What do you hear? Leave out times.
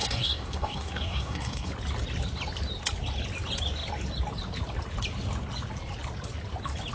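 Scaly-breasted munias (spice finches) giving faint, short high chirps, scattered and coming in small flurries now and then.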